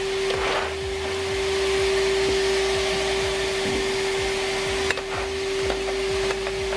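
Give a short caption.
Numatic Henry Wash vacuum cleaner running steadily: a constant motor whine over a rush of airflow, with a few light knocks along the way.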